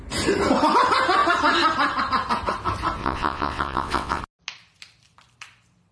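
A person laughing loudly in quick, repeated bursts for about four seconds, cut off suddenly. A few faint clicks follow.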